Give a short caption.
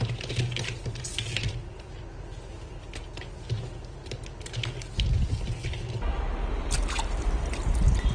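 Hands squishing, pressing and pulling apart slime.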